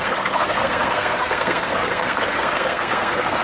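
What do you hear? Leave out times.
A few footfalls through bush.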